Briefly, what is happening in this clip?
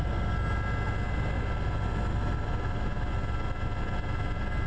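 Aérospatiale Gazelle helicopter in flight heard from inside the cabin: a steady low rotor and engine drone with a constant high whine over it, unchanging throughout.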